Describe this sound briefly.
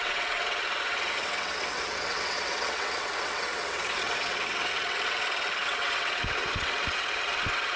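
Milling machine spindle running at about 1100 RPM while an end mill cuts a flat on a hex nut blank: a steady whine over the cutting noise, with a few light knocks.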